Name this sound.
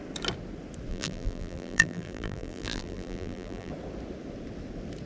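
stick handling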